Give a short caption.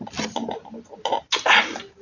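Man drinking a soft drink through a straw from a paper cup: short slurps and swallows.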